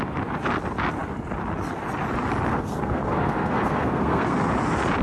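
Wind buffeting the camera's microphone: a steady, rumbling rush of noise.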